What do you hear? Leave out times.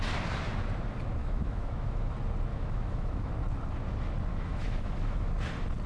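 Steady, loud low rumble aboard a car ferry: its engines mixed with wind on the microphone.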